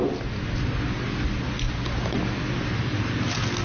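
Scattered faint clicks and taps of Rubik's-style speedcubes and stackmat timer pads being handled, over a low steady room hum, with a quick run of sharper clicks near the end.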